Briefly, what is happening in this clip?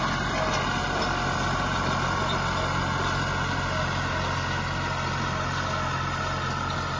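John Deere tractor's diesel engine running steadily at working speed while pulling a fertilizer spreader across the field.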